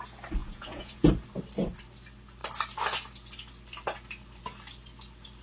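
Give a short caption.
Bacon frying in a pan at the stove, crackling with scattered small pops.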